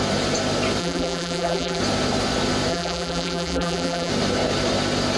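Aquarium pump running: a steady hum under a light, continuous watery trickle.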